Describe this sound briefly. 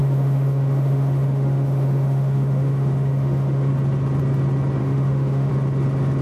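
Small helicopter's rotor and engine heard from inside the cabin during takeoff and low flight: a loud, steady low drone.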